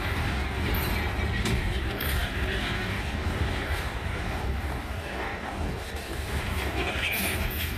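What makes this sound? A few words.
freight train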